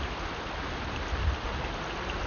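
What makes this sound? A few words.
stream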